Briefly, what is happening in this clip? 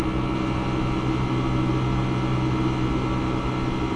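Boeing 757-200 cabin during the climb after takeoff, heard from a window seat beside the engine: a steady engine hum with several held tones over the rush of airflow, unchanging throughout.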